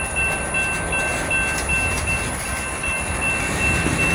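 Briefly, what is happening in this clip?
Freight train of boxcars rolling slowly past.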